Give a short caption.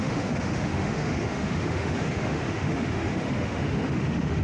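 Water rushing and churning steadily over a weir, with wind buffeting the microphone.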